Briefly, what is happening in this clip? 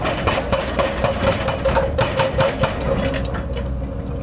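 Hydraulic excavator's diesel engine running steadily while its bucket scrapes and knocks against rock and soil on a cut slope, with stones clattering. Scattered single knocks.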